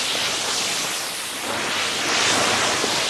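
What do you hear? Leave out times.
Steady rushing and splashing of a spring-water waterfall pouring into a swimming pool.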